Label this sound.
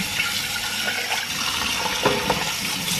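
water tap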